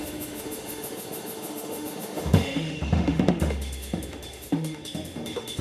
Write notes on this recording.
Trio Slučaj sestavljajo Urban Kušar, Francesco Ivone in Matjaž Bajc.